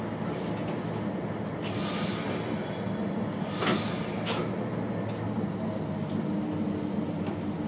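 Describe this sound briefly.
Diesel railcar standing at the platform with its engine idling steadily.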